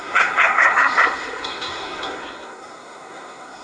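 A dog barking, about six short, quick barks within a second, followed by a few fainter ones.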